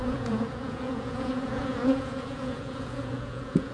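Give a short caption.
Honey bees buzzing in a steady hum around an opened hive whose frames are being lifted out.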